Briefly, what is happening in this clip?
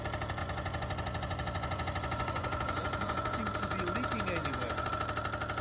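Honda Gyro's 49cc two-stroke engine running: a few revving blips, two stretches held at high revs with a short dip between.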